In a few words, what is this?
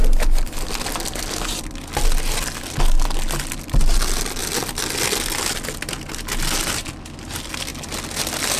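plastic wrap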